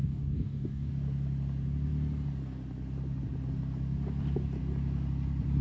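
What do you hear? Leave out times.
Toyota FJ Cruiser's 4.0-litre V6 engine pulling slowly up a steep rutted dirt hill in low gear. It grows louder as the vehicle approaches, with a few short revs in the last part.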